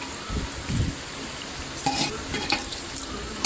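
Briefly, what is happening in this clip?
Duck pieces sizzling in a wok while being stirred.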